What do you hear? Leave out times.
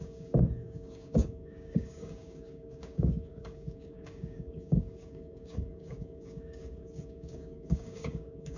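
Silicone spatula knocking and scraping against a stainless steel mixing bowl while thick brownie batter is folded: irregular clunks, more than a dozen, some much louder than others. A faint steady hum runs underneath.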